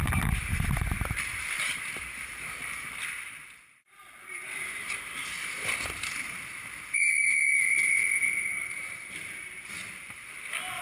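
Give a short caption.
Ice hockey rink sound picked up by an action camera inside the goal: skates scraping on the ice, players calling out, and low thumps near the net.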